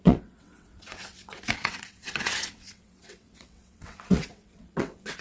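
Paper and plastic packets rustling and crinkling now and then as they are handled, with a few sharp little clicks and taps of small plastic pots on a desk.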